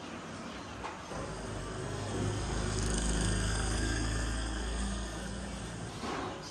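A motor vehicle's low engine rumble that swells from about a second in, is loudest in the middle, then fades away. A light metal clink of utensils comes about half a second in.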